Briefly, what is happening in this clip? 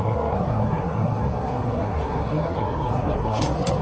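Steady rushing outdoor background noise in a field.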